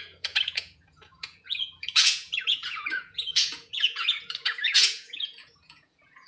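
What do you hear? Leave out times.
Budgerigars chattering.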